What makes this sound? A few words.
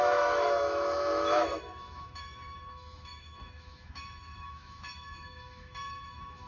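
steam whistle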